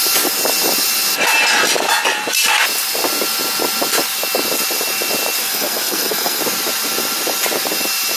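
TIG welding arc on stainless steel: a steady hiss with fine crackling. It grows louder for about a second and a half, starting about a second in, and ends that stretch with a sharp click.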